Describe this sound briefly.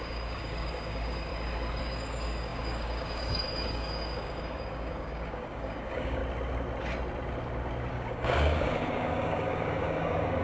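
Train running along the track.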